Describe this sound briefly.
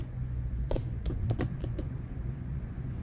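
Computer keyboard keystrokes.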